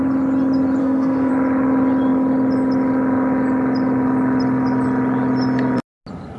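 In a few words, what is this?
motor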